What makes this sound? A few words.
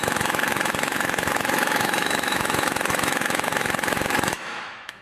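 impact wrench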